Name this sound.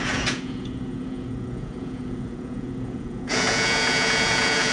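bill acceptor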